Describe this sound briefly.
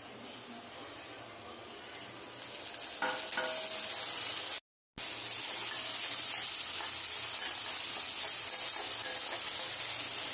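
Oil sizzling in a kadai as whole spices and chopped onions fry, with a spoon stirring and scraping in the pan. The sizzle breaks off and restarts several times, loud in some stretches and quieter in others.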